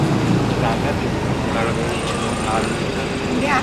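Street noise: a steady motor-vehicle engine hum with traffic, and people talking. A low engine drone fades away in the first half second.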